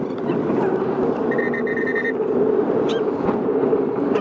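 Steady road and engine noise inside a moving Honda car, with a short high tone about one and a half seconds in.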